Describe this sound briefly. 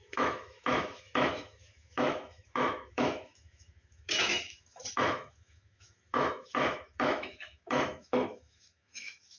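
Butcher's cleaver chopping chicken into curry-cut pieces on a wooden log chopping block.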